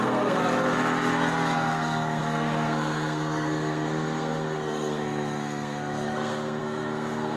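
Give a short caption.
Powered paraglider's engine and propeller droning overhead, a steady buzz whose pitch bends briefly as it passes.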